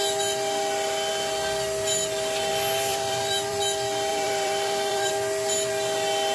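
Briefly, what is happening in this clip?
CNC router spindle running with a steady whine while its small bit mills a pocket into a wooden board.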